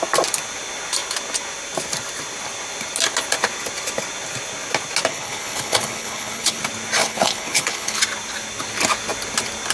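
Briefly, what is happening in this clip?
Irregular sharp plastic clicks and snaps as a laptop's palmrest cover is pried off its clips and lifted away from the chassis, with light tapping and scraping of the tool and plastic parts.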